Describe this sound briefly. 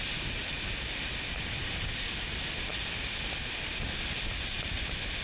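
Strong wind blowing steadily through palm fronds, a continuous rushing hiss over a low rumble of wind buffeting the microphone.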